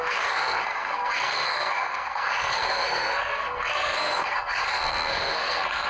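Two small electric motors with plastic propellers whining as the model air-propeller boat is throttled up and down. The pitch climbs quickly to a high steady tone about five times, easing off in between.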